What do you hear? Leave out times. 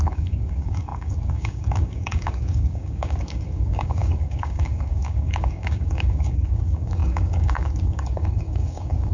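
Vervet monkeys chewing dry birdseed and maize kernels close to the microphone. Irregular sharp crunches and clicks sound over a low steady hum.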